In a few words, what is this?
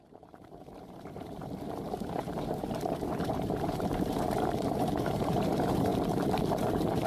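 boiling water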